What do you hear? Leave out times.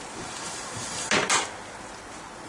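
Knife sawing back and forth through the crusty, hot-baked spelt loaf on a wooden cutting board, a rasping scrape.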